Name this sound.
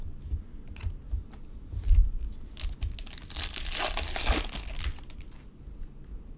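card pack wrapper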